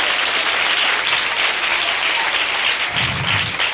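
Seated crowd applauding, many hands clapping at once, easing off slightly near the end.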